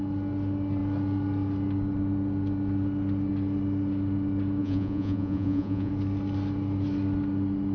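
Motor of a cattle hoof-trimming crush running with a steady, unchanging hum while it holds a cow's front foot raised. A few faint metallic clicks sound about four and a half and six and a half seconds in.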